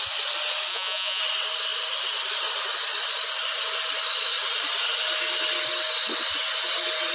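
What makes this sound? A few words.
angle grinder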